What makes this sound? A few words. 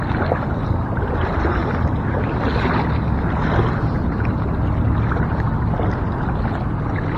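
wading water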